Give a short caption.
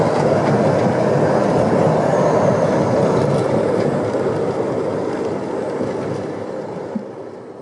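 Hurricane-force wind heard from inside a moored boat's cabin.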